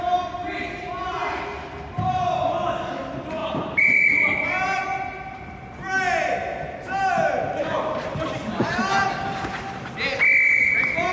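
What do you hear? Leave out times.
Players' voices calling and shouting across a large indoor sports hall, with scattered knocks and thuds from the ball and play.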